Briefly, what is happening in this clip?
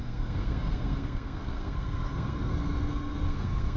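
Royal Enfield Shotgun 650's 648 cc parallel-twin engine running at a steady cruise while under way, mixed with wind noise on the microphone.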